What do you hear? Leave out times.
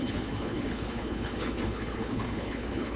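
Burger patties sizzling on a grill grate: a steady, unchanging noise with faint crackle.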